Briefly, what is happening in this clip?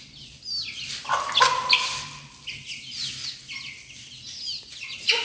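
A flock of chickens clucking and calling in short, scattered notes while they feed.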